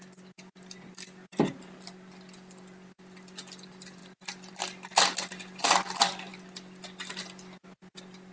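Foil hockey card pack being torn open and the cards pulled out and handled: crinkling and crackling of the wrapper with card clicks, loudest about one and a half seconds in and again around five to six seconds in, over a steady low electrical hum.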